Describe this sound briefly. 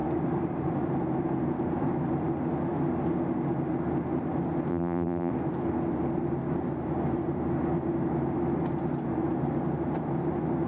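Steady in-flight cabin noise of a Boeing 737-800, heard from inside the cabin over the wing: the CFM56-7B turbofan engines' low drone mixed with rushing airflow, unchanging throughout.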